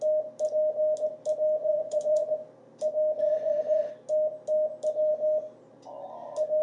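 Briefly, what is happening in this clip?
Morse code (CW) from an amateur radio transceiver on the 40 m band: a single tone of about 600 Hz keyed in a steady stream of dots and dashes, with brief gaps between words, over a low hiss of band noise.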